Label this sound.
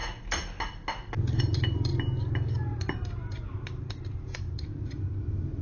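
dishes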